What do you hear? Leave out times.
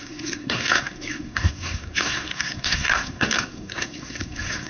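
A metal spoon stirring thick yogurt with chopped cucumber and onion in a plastic bowl.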